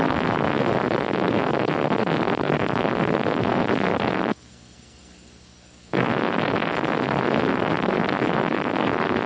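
Helicopter in flight: steady rotor and engine noise. About halfway through it drops out to near silence for about a second and a half where the recording breaks, then resumes.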